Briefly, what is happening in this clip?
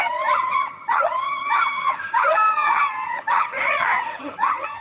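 A team of harnessed sled dogs barking and yelping together in a dense, overlapping chorus of high calls that bend in pitch.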